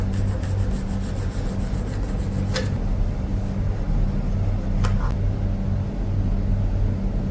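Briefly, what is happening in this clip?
Steady hand rubbing or scraping of a tool against the workpiece, with a few sharp taps.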